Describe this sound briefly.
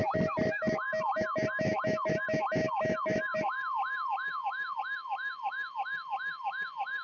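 Several weather alert radios sounding their alarms at once for a weekly test.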